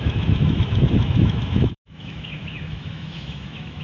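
Outdoor background noise: a loud, uneven low rumble for about two seconds, which cuts off abruptly. Then a quieter steady low hum with a few faint bird chirps.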